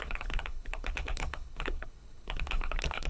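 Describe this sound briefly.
Continuous fast typing on a Keychron Q1 knob mechanical keyboard fitted with lubed Tealios linear switches, PE-foam and tape mods and PBT dye-sub keycaps: a dense run of keystrokes with two short breaks.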